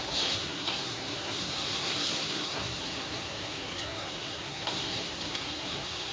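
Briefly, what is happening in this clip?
Chopped onion and garlic sizzling in oil in a nonstick frying pan, with a steady frying hiss, while a silicone spatula stirs them.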